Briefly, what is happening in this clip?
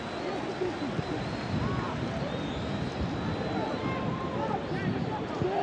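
Pitch-side sound at a football match with empty stands: players and coaches shouting and calling to one another, with the thud of the ball being kicked.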